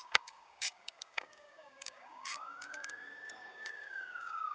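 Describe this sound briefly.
Police siren on a slow wail, rising and falling in two long swells.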